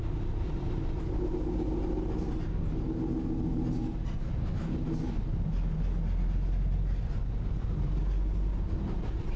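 Steady, loud low rumble of a vehicle in motion, its engine drone holding a few low pitches.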